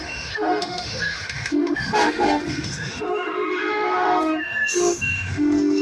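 Amtrak Siemens Charger locomotive sounding its horn for a grade crossing in a series of short and long blasts, over the steady rumble of the train passing on the rails.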